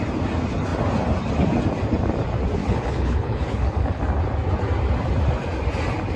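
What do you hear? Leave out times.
Loaded freight flatcars rolling past at close range: a steady, loud low rumble of steel wheels on rail, with scattered clicks and knocks as the wheels run over rail joints.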